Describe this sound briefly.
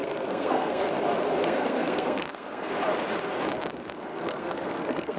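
Road and tyre noise of a vehicle cruising at highway speed, heard from inside the cabin.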